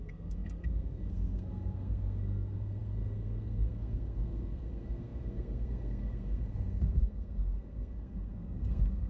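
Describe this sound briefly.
Steady low rumble of engine and tyre noise inside a moving car's cabin on a highway.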